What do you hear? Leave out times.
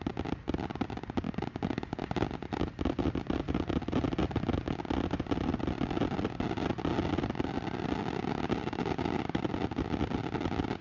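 Fireworks finale barrage: shells launching and bursting in rapid, overlapping bangs with crackle, so dense that no single shot stands apart.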